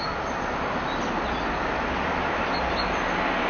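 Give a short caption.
An approaching train, the Peppercorn A1 Pacific steam locomotive 60163 Tornado, growing slowly louder as it nears.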